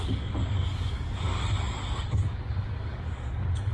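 A balloon being blown up by mouth: breaths puffed into it, over a steady low hum. A single sharp tap comes just past halfway.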